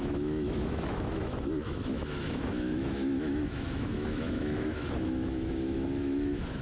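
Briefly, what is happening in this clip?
KTM enduro dirt bike engine under a rider, revving up and down as it is ridden off-road.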